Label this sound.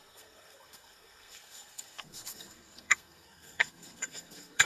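clicks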